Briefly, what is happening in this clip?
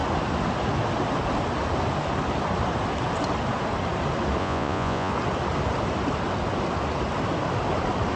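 Small mountain stream running over rocks: a steady, even rush of flowing water.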